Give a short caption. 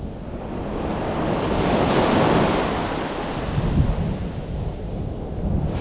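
Sea waves breaking and washing up a beach.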